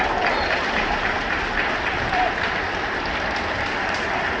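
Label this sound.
crowd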